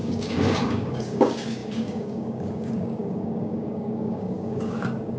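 Small cosmetic jars and containers being handled and set down on a counter: a few knocks and clicks, the sharpest about one and a half seconds in, over a steady low hum.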